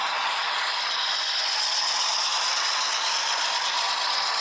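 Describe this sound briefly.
Model train running along layout track: a steady rattle of wheels on rail with a high whine that rises and falls gently.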